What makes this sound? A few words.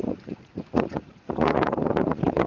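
wind noise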